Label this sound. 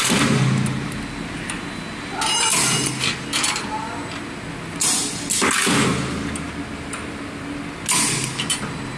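welding machine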